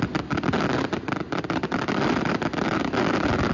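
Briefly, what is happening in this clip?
Fireworks display: a few heavy, separate shell bursts.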